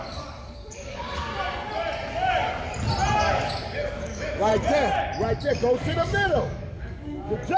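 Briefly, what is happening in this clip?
A basketball dribbled repeatedly on a hardwood gym floor during play, with players' and spectators' voices calling out over it.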